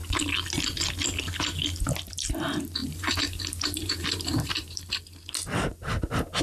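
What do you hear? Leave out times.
Close-miked eating of malatang: several loud slurps of noodles and tofu skin from a spoon, between stretches of wet, crunchy chewing.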